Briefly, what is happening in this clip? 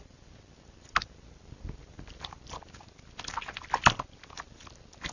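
Homemade blue borax slime being squeezed, folded and pressed by hand, giving irregular wet, sticky pops and clicks.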